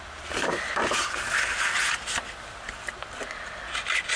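Sheets of scrapbook paper being handled and turned over, rustling and sliding with a few light taps, starting about half a second in and again briefly near the end.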